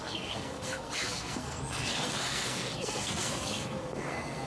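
Handling noise from an angler playing a hooked fish on a feeder rod: bursts of rustling about half a second in and again through the middle. Birds chirp faintly.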